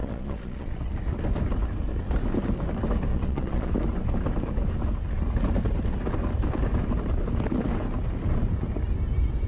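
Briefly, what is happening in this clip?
Mountain bike riding down a rocky trail: tyres rolling and crunching over dirt and rocks, the bike rattling and clattering over the bumps. A steady low rumble runs under frequent sharp knocks.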